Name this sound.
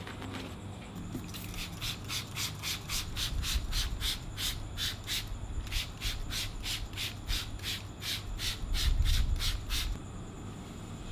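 detailing brush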